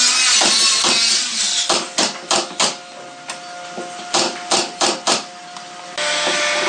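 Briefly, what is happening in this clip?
Woodworking sounds: a run of sharp, irregular taps and knocks on wood.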